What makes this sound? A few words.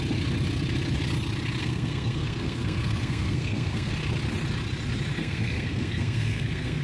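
diesel locomotive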